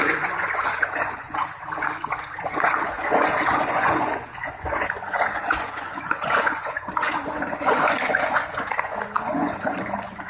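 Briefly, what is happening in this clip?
Shallow pond water splashing and sloshing as people wade through it hauling in a fishing net, an uneven run of many small splashes.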